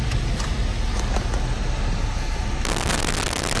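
Steady low rumble of a car cabin on the move. About three seconds in, a loud rushing burst of noise lasts about a second and cuts off suddenly.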